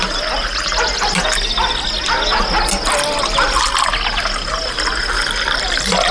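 Water trickling and bubbling like a small stream, with two sharp clicks in the first half. About five and a half seconds in, a steady buzzing sound joins it.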